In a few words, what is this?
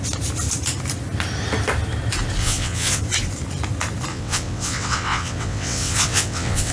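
card handling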